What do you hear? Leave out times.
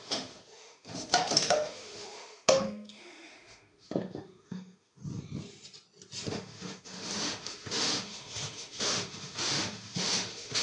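Pliers and fingers turning the central screw of a stainless-steel kitchen sink strainer loose: a run of metal clicks and scrapes against the steel drain.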